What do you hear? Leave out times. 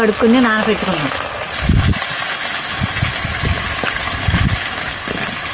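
Nalleru (veld grape) stems sizzling in a hot clay pot, with a steady frying hiss as they are stirred with a wooden spatula.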